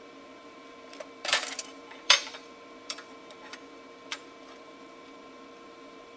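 Metal pieces clattering on a perforated steel welding table: a short rattling clatter about a second in, a sharp metal clank just after, then a few lighter clicks.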